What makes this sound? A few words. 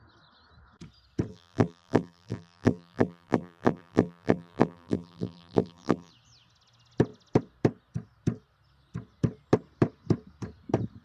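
meat cleaver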